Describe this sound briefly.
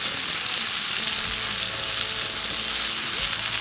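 Broccoli frying in a cast-iron skillet.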